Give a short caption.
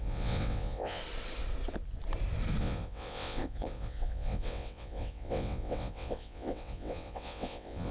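Hands rubbing and pressing oiled bare skin on a man's chest and shoulders: wet sliding, scraping sounds with scattered sharp clicks.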